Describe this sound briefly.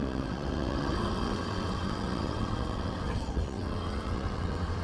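Pagani Huayra's twin-turbo V12 running while driving, heard from inside the cabin over steady road noise.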